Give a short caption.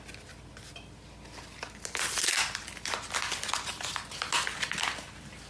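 Crinkling and tearing from a roll of iron-on fusible web tape being handled and pulled off.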